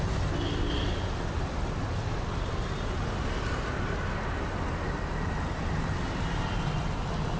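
Steady road traffic noise from passing vehicles on the street, a constant low rumble.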